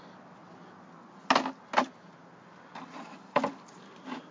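Several sharp knocks and clicks of hard objects being handled: two loud ones about half a second apart near the middle, another loud one about a second and a half later, and a few softer taps between.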